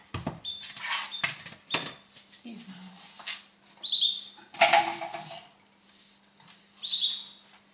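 A small bird chirping in short bursts of quick, high, falling notes, twice repeated as a little run of three, mixed with clicks and rustles of things being handled on the table. A steady low hum runs underneath.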